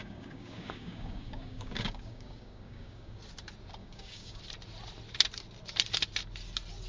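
Car engine running at low speed as the car pulls away, heard from inside the cabin with a steady low hum. It swells briefly about one and a half seconds in, and a few sharp clicks and rattles come in the second half.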